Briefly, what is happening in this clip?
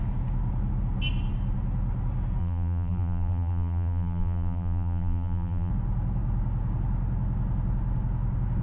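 Steady drone of a car's engine and road noise heard from inside the moving car.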